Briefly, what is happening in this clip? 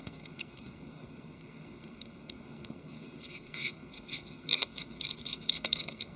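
Small Phillips screwdriver turning tiny screws into a phone's plastic casing.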